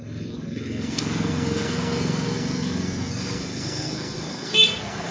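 A motor vehicle's engine passing by, its hum swelling to a peak about two seconds in and then fading. A short, high-pitched chirp stands out near the end.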